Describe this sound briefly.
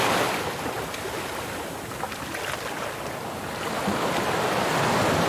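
Ocean surf: waves breaking and washing in.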